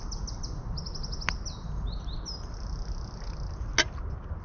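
Small songbirds singing high, rapid trills and runs of quick repeated notes, over a steady low background rumble. Two sharp clicks cut through, the louder one about four seconds in.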